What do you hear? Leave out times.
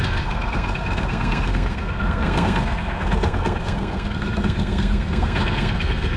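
Fishing boat's engine idling steadily, a continuous low drone.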